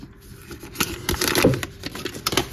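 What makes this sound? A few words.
card pack wrapper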